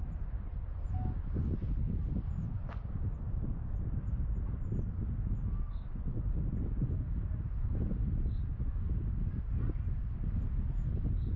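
Low, steady rumbling of wind buffeting the microphone, with high, thin bird calls repeating over it two or three times a second, each call falling in pitch.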